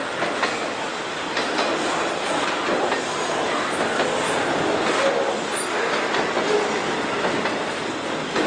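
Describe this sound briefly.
Freight train cars rolling past close by: steel wheels running along the rails with a steady clatter and some wheel squeal, as autorack cars give way to double-stack container cars.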